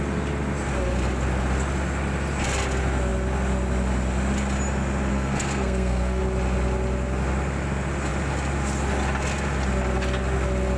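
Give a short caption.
Mitsubishi 120 excavator's diesel engine running steadily.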